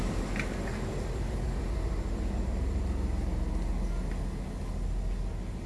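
Steady low drone of a passenger ferry's engines, heard on board.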